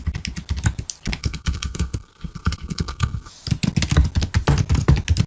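Fast typing on a computer keyboard: a quick, uneven run of key clicks with a short pause about two and a half seconds in.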